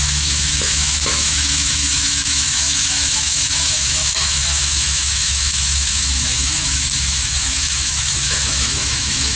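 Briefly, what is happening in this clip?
Chillies, lemongrass and lime leaves sizzling in an aluminium wok while a metal spatula stirs them, scraping and clicking against the pan.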